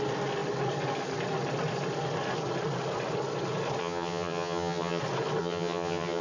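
Yardbird drum chicken plucker running steadily, its rubber-fingered plate spinning a scalded chicken around to strip the feathers, with a hose nozzle spraying water into the drum.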